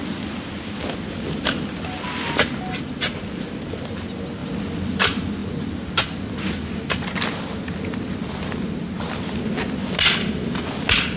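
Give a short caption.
A flat tool beating down the loose soil of a grave mound, compacting it.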